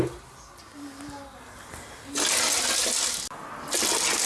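Water poured into an aluminium pressure cooker of soaked red kidney beans, splashing onto the beans. It comes in two pours, the first from about two and a half seconds in and the second near the end. A single sharp knock sounds just after the start.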